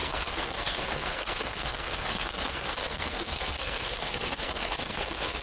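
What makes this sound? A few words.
rain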